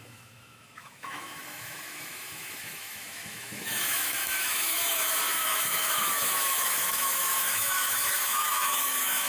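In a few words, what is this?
circular saw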